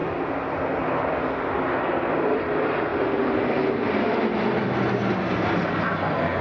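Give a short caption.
Turboprop military transport aircraft flying a low display pass, with a steady propeller and engine sound.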